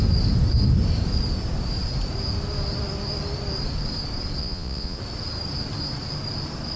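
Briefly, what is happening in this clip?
Crickets chirring steadily as a high, even pulsing drone.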